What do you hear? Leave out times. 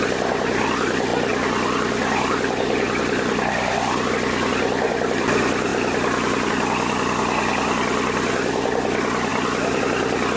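A boat's engine running at a steady pitch, with the rush of churning water from the boat's wake over it.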